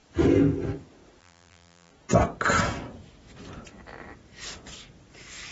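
A man's short sigh about half a second in, then faint handling noise as the DJI Osmo Mobile 6 gimbal's built-in extension rod is pulled out.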